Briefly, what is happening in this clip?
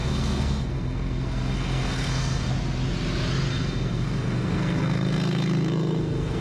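Motorcycle engine running steadily on the move.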